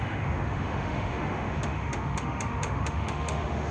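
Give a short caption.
Steady rumble of road traffic and idling vehicles.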